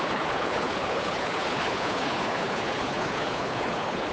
Soundscapes > Nature
Calmer North Sea waves rolling onto the shore, steady and relaxing soundscape.